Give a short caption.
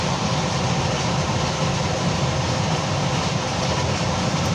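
Steady whirring hum of an induction cooktop heating oil in a metal wok, with a few faint clicks.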